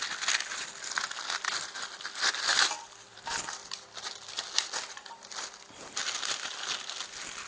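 Clear plastic bag crinkling as crackers (kerupuk) inside are crushed by hand and shaken out, with the crisp crackle of the crackers breaking, in irregular bursts.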